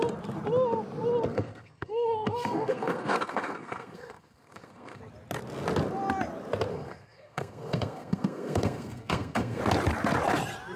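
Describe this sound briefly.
Skateboard wheels rolling on a skatepark ramp, broken by repeated sharp impacts as boards and falling skaters slam onto the ramp surface, with voices shouting at times.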